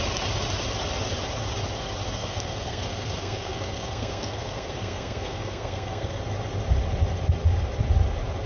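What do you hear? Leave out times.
Chopped onion and ginger sizzling in oil in a stainless steel frying pan.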